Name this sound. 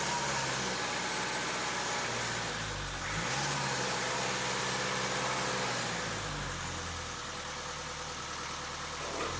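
diesel engine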